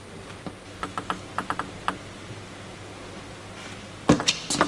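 Table tennis ball clicking: a few faint taps while the ball is readied, then a sharp click of the serve off the bat about four and a half seconds in, followed by quick ticks of the ball hitting table and bats as the rally starts.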